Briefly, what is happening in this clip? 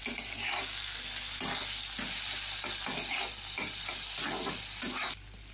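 Food frying in hot oil in a black kadai, with a metal spatula clacking and scraping against the pan.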